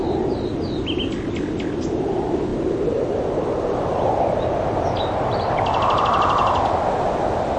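Outdoor rushing noise that swells and fades every few seconds, with small birds chirping over it and a quick trill of about ten notes near the end.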